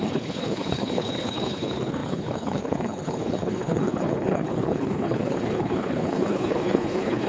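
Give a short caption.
Airbus A380's four turbofan engines running at taxi power as the airliner rolls close past: a steady rushing jet noise with a high whine.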